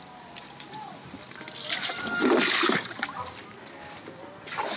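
Garden water spray splashing, with a loud burst of splashing about two and a half seconds in and a shorter one near the end.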